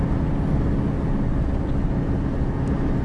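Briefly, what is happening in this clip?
Steady engine and road noise inside the cab of a GAZelle Next van driving along, a dense, even low rumble.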